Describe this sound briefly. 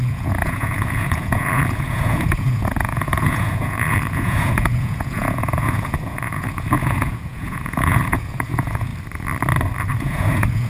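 Double-bladed kayak paddle strokes dipping and splashing in flat river water, with water sloshing against the kayak's hull, in uneven swells of loudness.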